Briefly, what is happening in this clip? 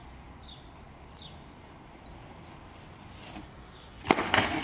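Low steady outdoor hiss with faint high chirps.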